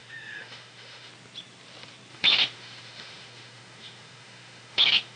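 Two short, high, sharp animal calls about two and a half seconds apart, over faint scattered bird chirps.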